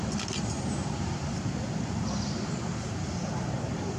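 Steady low background rumble, with a couple of short sharp clicks about half a second in.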